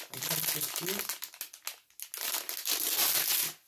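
Plastic sweet packet crinkling as it is handled, with a long, loud rustle in the second half that stops just before the end.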